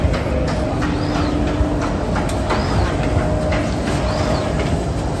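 Laizhang MY-1300 automatic flatbed die-cutting machine running: a steady mechanical clatter with scattered clicks, and a rising-and-falling whoosh that repeats about every second and a half.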